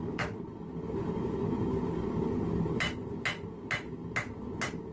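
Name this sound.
hammer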